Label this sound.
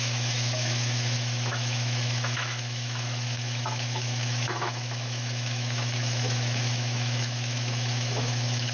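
frying meat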